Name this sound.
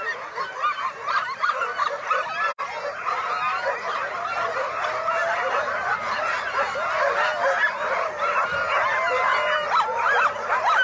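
dog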